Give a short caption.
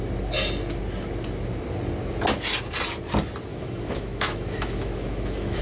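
Steady low machine hum with scattered clicks, knocks and clatter of vegetable prep: a metal vegetable cutter and a peeler handled while carrots are cut and peeled.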